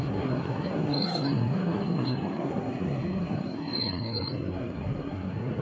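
Wind rushing over the microphone of a bicycle-mounted camera while riding, with tyre and road rumble. A few louder gusts come in the first three seconds, and it eases slightly after about four seconds.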